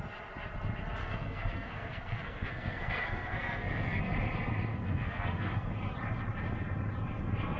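Radio-controlled scale jet model of a Fouga Magister (Tzukit) flying overhead, its jet engine giving a steady whine over a low rumble. The whine grows a little stronger about two and a half seconds in.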